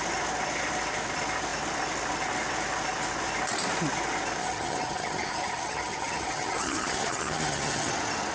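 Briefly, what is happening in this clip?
Diesel truck tractor pulling a container trailer, its engine running as it manoeuvres slowly.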